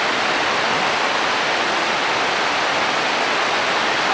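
A steady, loud rushing hiss with no breaks, clicks or tones.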